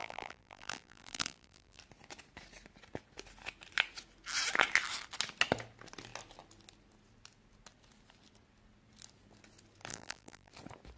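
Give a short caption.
Kinder Surprise foil wrappers and plastic toy bags crinkled and torn open by hand in irregular bursts, with a few sharp clicks of plastic pieces between them.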